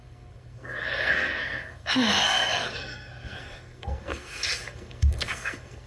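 A person breathing out, then a louder sigh that falls in pitch. A few soft clicks and two dull thumps follow.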